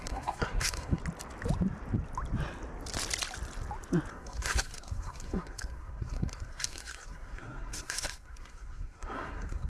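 Shallow seawater sloshing and gurgling around a wader on a reef flat, over a steady low wind rumble on the microphone, with a few short sharp noises scattered through.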